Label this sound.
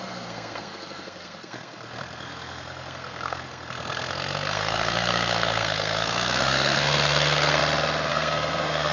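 tractor engine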